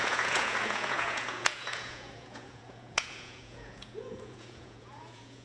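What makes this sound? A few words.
applause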